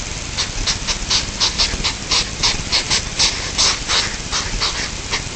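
European hedgehogs' courtship snorting: a fast run of short, faint huffing puffs, about four or five a second, picking up about half a second in. This rhythmic huffing is the sign of hedgehogs courting before mating.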